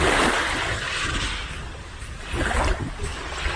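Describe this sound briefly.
Small waves washing onto a sandy beach.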